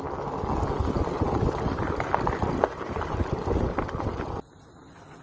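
Wind buffeting a bike-mounted camera's microphone over the rumble and rattle of a mountain bike rolling fast on a dirt and gravel trail, with scattered clicks. A little under four and a half seconds in it cuts off suddenly to a much quieter, steady hiss.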